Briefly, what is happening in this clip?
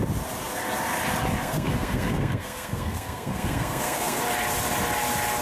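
Airbus AS365 Dauphin rescue helicopter flying overhead.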